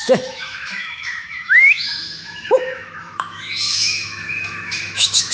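Caged young songbird singing in scattered phrases: whistled notes that glide up and down, with a quick run of sharp clicking notes near the end.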